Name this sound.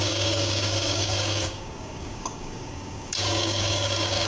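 gate opener motor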